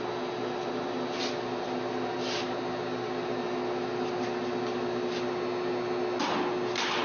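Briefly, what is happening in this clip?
Steady machine hum under light plastic clicks as the lid of a clear plastic vacuum chamber is taken off and set aside.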